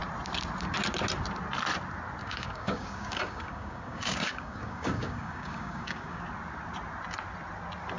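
Ford Escort RS Turbo's door being opened: a series of sharp clicks and clunks from the handle, latch and door, the loudest about one and a half seconds in, then a few lighter knocks as the cabin is handled, over a steady low hum.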